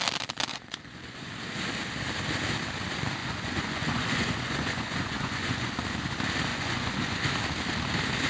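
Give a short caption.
Howler Fountain consumer firework fountain burning.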